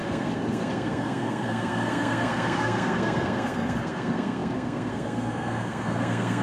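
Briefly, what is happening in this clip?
A CrossCountry Class 220 Voyager and Class 221 Super Voyager diesel-electric multiple units run into the platform and slow down. Their underfloor diesel engines keep up a steady low hum, and a thin steady high squeal rides over the loud rumble of the wheels on the rails.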